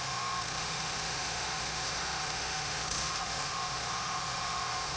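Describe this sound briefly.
Hydraulic log splitter's engine running steadily.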